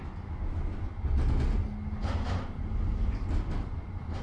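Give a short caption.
Electric tram running, heard from inside the car: a low rumble of wheels on rails with a faint steady hum.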